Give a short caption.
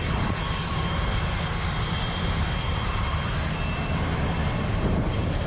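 Steady, loud engine noise with a constant low rumble and a high-pitched whine, typical of running engines on an airport apron.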